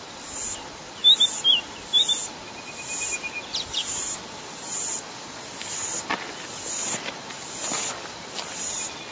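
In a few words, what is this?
insect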